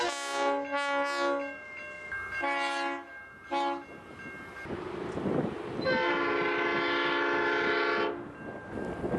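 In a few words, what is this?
train horn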